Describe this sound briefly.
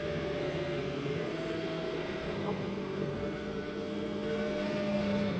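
Kenwood Chef Titanium stand mixer with its blender jug, puréeing soup. The motor runs with a steady whine.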